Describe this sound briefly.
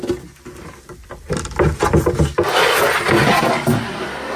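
A heavy wooden slab being set onto a wooden stump base and shifted into place.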